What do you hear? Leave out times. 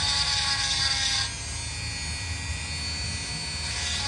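Handheld electric rotary tool running with a steady whine, its small bit grinding the damaged splines of a crankshaft.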